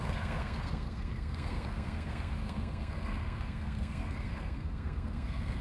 Norway, Oslo, Bygdoy, Sea, Waves, binaural
Norway, 4 June 2011